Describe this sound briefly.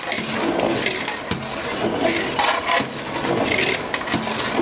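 Long metal ladle stirring and scraping thick semolina (rava kesari) as it cooks in hot water in a large aluminium pot, with frequent knocks and clicks of the ladle against the pot over a steady hiss.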